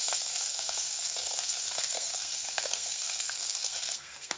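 Goda masala sizzling as it fries in a hot cooking pot, with scattered clicks and scrapes of stirring. The sizzle drops off suddenly about four seconds in.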